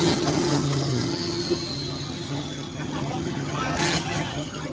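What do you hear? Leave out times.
Car engines revved over and over at a standstill.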